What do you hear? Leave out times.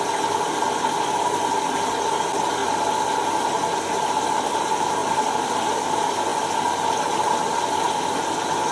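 Beko WM5100S washing machine tumbling a wet wash load.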